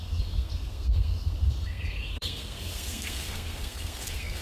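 Forest ambience: small birds chirping with short repeated high calls over a low rumble. The background changes abruptly a little over two seconds in, to a brighter hiss with a few faint ticks.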